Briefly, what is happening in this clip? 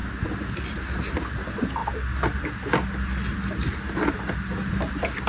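Small clicks, taps and scrapes of a kitchen knife being set down and cutting into a mackerel on a plastic cutting board, over a steady low rumble.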